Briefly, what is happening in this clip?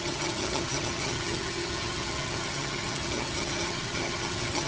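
2007 Dodge Grand Caravan's V6 idling steadily with an intermittent misfire, caused by a spark plug wire arcing through its damaged boot.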